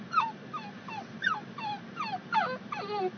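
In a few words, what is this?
dog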